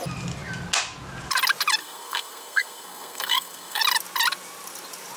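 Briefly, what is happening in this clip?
Plastic housing of an automatic jar opener.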